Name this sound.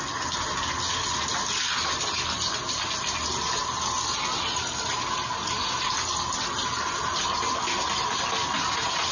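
shower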